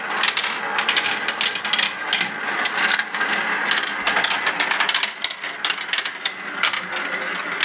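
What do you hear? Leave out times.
Glass marbles rolling and clattering through a plastic marble run, swirling around plastic funnel bowls. A steady rolling rattle with frequent sharp clicks as the marbles strike the track pieces and each other.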